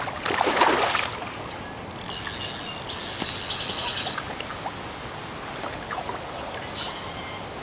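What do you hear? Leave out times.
Water splashing in the shallows at the bank as an animal moves and breaks the surface: four separate splashes.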